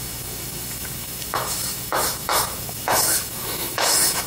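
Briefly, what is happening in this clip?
Writing by hand: about eight faint, sparse taps and short strokes of a writing tool on a surface, over near silence.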